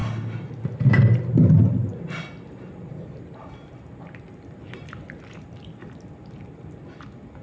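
A spoon stirring thickened coconut curry with greens in a pan. A few loud knocks and wet sloshes come a second or two in, then quieter soft squelches and light taps.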